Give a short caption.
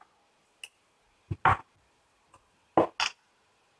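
A few short clicks and knocks, mostly in pairs, as a rebuildable dripping atomizer is handled against a resistance meter and fitted onto its 510 connector.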